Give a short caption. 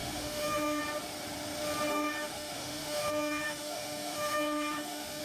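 CNC router spindle whining steadily as its bit carves into a wooden door panel.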